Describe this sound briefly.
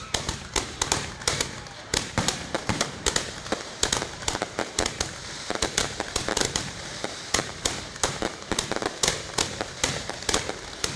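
Fireworks firing from launch racks a few metres away.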